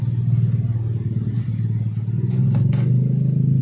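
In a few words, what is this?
vehicle engine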